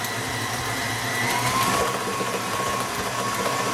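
KitchenAid Artisan stand mixer running at medium-high speed, its flat beater beating thin chocolate cake batter in the steel bowl. The motor whine is steady and changes pitch about one and a half seconds in.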